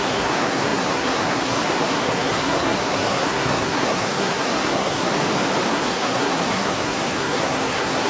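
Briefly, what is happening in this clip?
Waterfall pouring into a narrow rock gorge, with the Breitach river rushing below it: a steady, loud rush of water.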